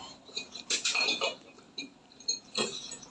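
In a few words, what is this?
fork on plate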